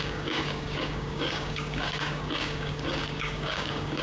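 A person chewing roast pork close to the microphone, with irregular short crunches about two or three a second.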